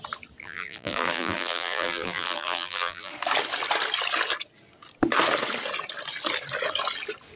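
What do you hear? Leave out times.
Handfuls of wet, gritty red sand squeezed and crumbled by hand into a tub of water: crunching and crackling grains, with clumps and sand trickling and dripping into the water.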